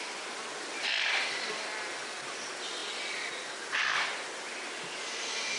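Waterbuck giving two sharp alarm snorts, about three seconds apart, the warning call of a herd that has sensed danger. Birds and insects sound faintly behind.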